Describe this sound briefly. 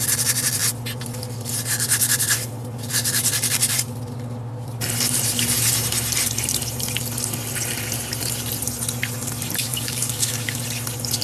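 Mussel shells clicking against each other.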